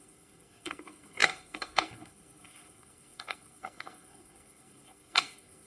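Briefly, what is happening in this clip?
Metal clicks and light clatter from a small box latch made of a 50-cent and a 20-cent euro coin being swung open and snapped shut, with knocks of the wooden box against a wooden table.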